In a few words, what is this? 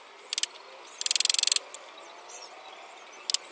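woodworking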